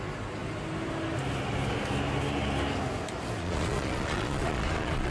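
Steady, noisy background rumble and hiss like busy street noise, growing louder over the last couple of seconds and cutting off abruptly.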